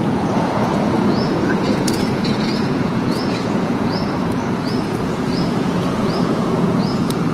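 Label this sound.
animal call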